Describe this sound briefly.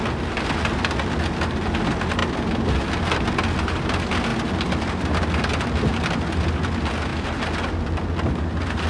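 Rain pattering on a moving car's windshield and roof, heard from inside the car over a steady low road rumble.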